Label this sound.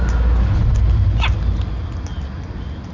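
cockatoo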